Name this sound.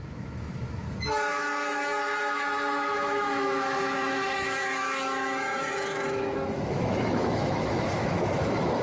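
train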